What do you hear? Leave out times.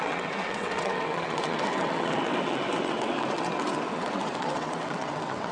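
Large-scale model train, a diesel locomotive hauling passenger coaches, running past on the layout track. Its wheels make a steady rumble on the rails, with many light clicks and a faint steady whine.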